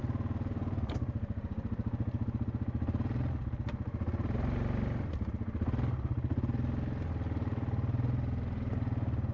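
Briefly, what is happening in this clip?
Yamaha Kodiak 700 ATV's single-cylinder four-stroke engine running steadily under way over rough ground, with knocks and rattles from the bumps.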